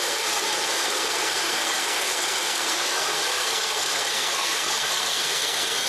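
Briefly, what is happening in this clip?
Yanmar tractor's diesel engine running steadily under load with a Takakita RB-950W roll baler working behind it, picking up and baling rice straw.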